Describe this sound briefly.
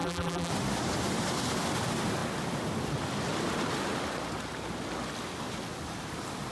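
Sea surf breaking and washing over rocks along a shoreline.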